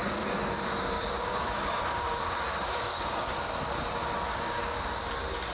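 Insects droning in a steady, high, even buzz, over a faint steady hum and a low rumble.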